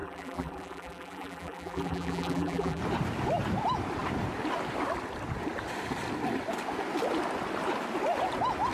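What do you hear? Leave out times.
Fast-flowing shallow river rushing over rocks, with splashing and gurgling as someone wades through the current.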